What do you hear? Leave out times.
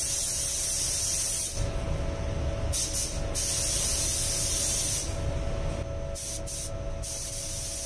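A compressed-air paint spray gun hissing as silver basecoat is sprayed.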